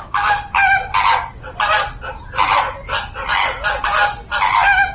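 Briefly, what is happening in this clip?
Flamingos honking.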